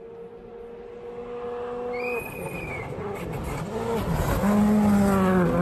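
A rally car's engine coming up a gravel forest stage, getting steadily louder as it nears and loudest as it passes close by near the end. There the engine note dips sharply in pitch a couple of times as the driver lifts and shifts.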